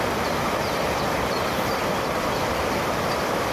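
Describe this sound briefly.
Steady rush of a river flowing over stones, heard through a phone's microphone.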